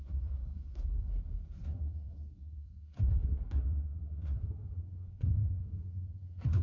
jumping in empty dumpster sounds metallic echoes
I jumped inside an empty dumpster because it sounded cool. I hope you agree!